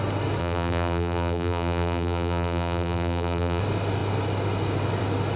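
Induction cooktop running on low heat under an oiled frying pan: a steady low hum with an even fan-like whir.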